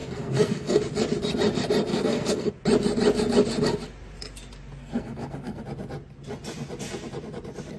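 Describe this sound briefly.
Jeweler's piercing saw cutting through a small piece on a wooden bench pin in rapid back-and-forth strokes.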